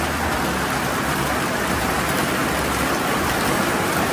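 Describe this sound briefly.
Steady rain falling on corrugated metal roofing, an even hiss with no break.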